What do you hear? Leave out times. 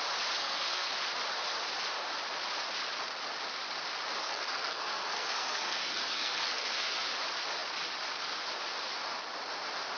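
Wind rushing over a helmet-mounted camera as a Kawasaki ZX-6R sport bike picks up speed on a highway.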